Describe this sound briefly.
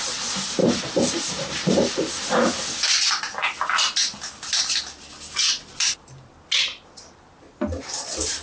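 A small brush scrubbing a plastic trash bin in short, irregular rubbing strokes.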